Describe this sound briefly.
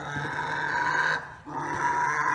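Pig giving long, drawn-out grunting growls while its hay nest is disturbed.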